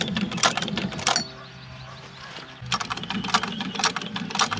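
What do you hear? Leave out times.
A 1904 Singer shuttle sewing machine, turned by hand, stitching through denim.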